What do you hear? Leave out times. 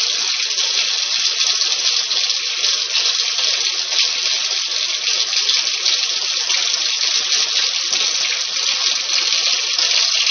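Kitchen tap running in a thin, steady stream into a stainless steel sink.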